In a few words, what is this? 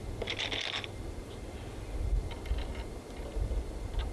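hardware handling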